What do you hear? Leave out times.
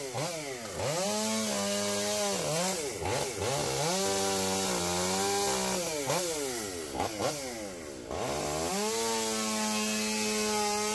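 Gas chainsaw bucking a log: the engine revs up to full speed and sags in pitch as the chain bites into the wood, over several cuts in a row.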